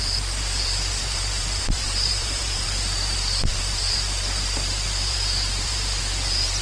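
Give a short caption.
Night crickets chirring steadily in a high, slightly pulsing trill, over a low steady hum. About eight sharp clicks cut in at irregular intervals and are louder than the insects.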